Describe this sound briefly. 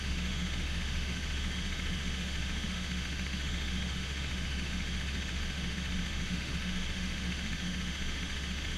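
Steady aircraft noise heard from inside the cockpit in flight: a constant low engine drone with a hum near 200 Hz and a layer of steady high whining tones above it, with no change in level.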